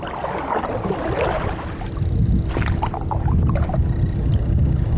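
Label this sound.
kayak paddle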